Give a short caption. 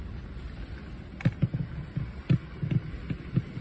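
Steady patter of rain on the fabric of a beach shelter.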